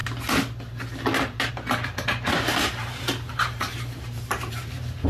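Cardboard retail box being opened by hand: an irregular string of short scrapes, clicks and rustles of cardboard as the top is worked loose and the lid lifted open.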